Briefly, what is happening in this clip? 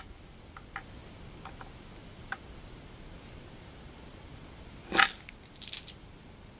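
A hand scooping small six-sided dice up off a wooden board.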